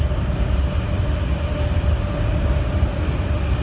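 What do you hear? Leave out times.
Interior running noise of a JR 211 series electric commuter train at steady speed: a continuous low rumble of wheels on rail with a faint steady whine over it, heard inside the passenger car while the train runs through a tunnel.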